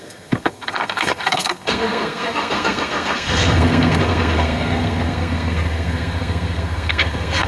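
Car keys jangle and click at the ignition, the starter cranks briefly, and the truck's engine catches about three and a half seconds in and settles into a steady idle.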